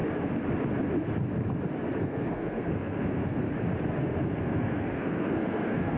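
Steady rumble of a PKP SP32 diesel locomotive and its train running along the track, mixed with wind buffeting a microphone held out of the cab's side window.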